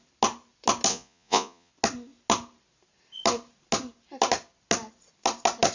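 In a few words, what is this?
patting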